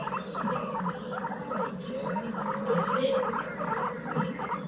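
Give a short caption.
Guinea pigs chewing and rustling hay: a faint, quick, uneven run of small crunches and rustles.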